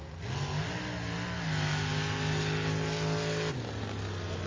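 Off-road vehicle engine revving hard: the pitch climbs quickly, holds at high revs for about two seconds, then drops off as the throttle comes off.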